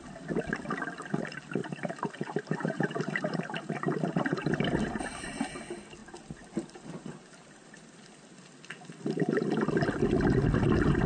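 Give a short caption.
Scuba diver's breathing recorded underwater.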